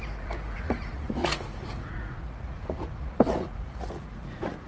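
Rye flour and water being stirred together by hand in a wooden dough trough: scattered soft scrapes and clicks, with one sharper knock about three and a half seconds in, over a low steady rumble.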